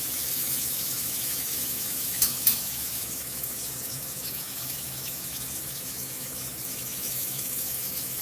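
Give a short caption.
Wet-battered chicken tenders deep-frying in hot oil in a cast-iron pot.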